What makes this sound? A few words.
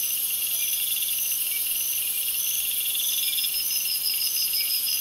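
insects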